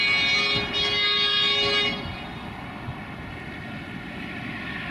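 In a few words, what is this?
train horn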